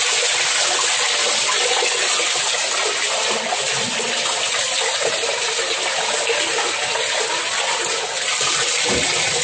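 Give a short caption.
Tap water running steadily into a metal pot while rice is washed in it by hand.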